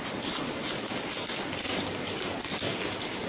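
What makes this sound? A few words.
cable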